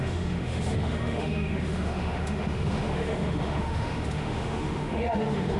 Torinranta, Oulu, Finland - Friday evening at the waterfront, Oulu
During warm summer evenings people like to gather around at the waterfront next to the market square of Oulu. Zoom H5, default X/Y module
Manner-Suomi, Suomi, 12 June 2020